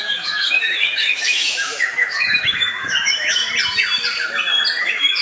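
White-rumped shamas singing, a dense, unbroken stream of fast rising and falling whistles, trills and harsher chattering notes overlapping one another.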